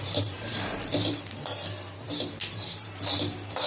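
Metal spatula stirring and scraping coriander seeds as they dry-roast in a kadai, the seeds rattling and swishing against the pan in repeated strokes. The seeds are being roasted until they turn a darker brown.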